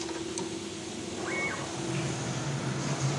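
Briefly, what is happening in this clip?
Jack M5 automatic template sewing machine stitching, with a steady motor hum and needle run.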